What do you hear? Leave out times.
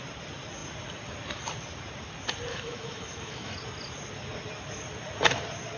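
Steady high-pitched insect drone, with scattered short knocks of hoe blades chopping into soil while weeding.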